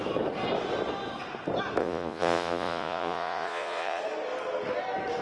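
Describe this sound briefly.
A small crowd shouting and cheering at a pro-wrestling match.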